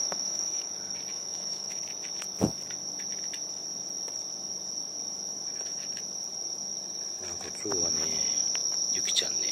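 Insects trilling steadily in one high, continuous tone, with a cat close by crunching dry kibble in scattered soft clicks. A single sharp knock about two and a half seconds in.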